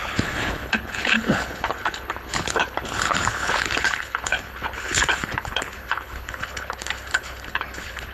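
Footsteps through brushy forest undergrowth, with twigs snapping and crackling underfoot in irregular clicks and rustles.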